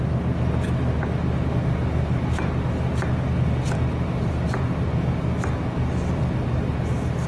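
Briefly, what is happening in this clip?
A kitchen knife dicing a tomato on a plastic cutting board, giving about ten sharp, irregularly spaced knocks as the blade hits the board, over a steady low hum.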